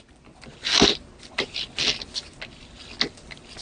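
A power drill with a hole saw stops right at the start, then scattered light clicks and crunching of wood and tool handling at the freshly bored hole in the door; the loudest is a sharp click about a second in.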